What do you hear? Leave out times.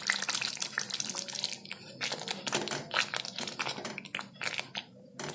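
Wooden spatula stirring thick pav bhaji mash in a pan, mixing in a cube of butter: faint, irregular wet squelches and soft scrapes.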